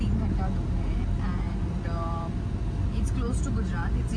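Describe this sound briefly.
Steady low road and engine rumble inside a moving car's cabin, with a woman's voice talking over it.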